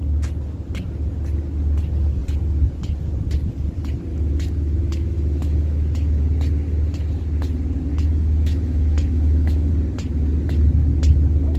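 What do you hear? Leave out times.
Steady low rumble of wind buffeting a phone's microphone outdoors, with frequent faint crackling clicks.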